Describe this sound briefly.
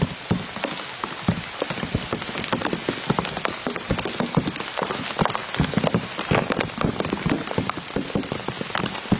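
Steady rain falling on leaves and reeds, with many close, quick drop hits.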